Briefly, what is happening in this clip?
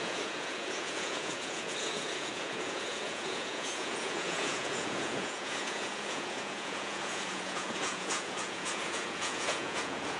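Freight cars of a CSX train, bulkhead flatcars carrying railroad ties, rolling steadily past with a continuous rumble and wheels clicking over rail joints.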